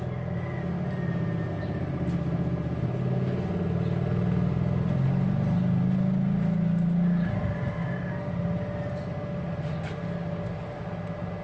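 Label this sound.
vehicle engine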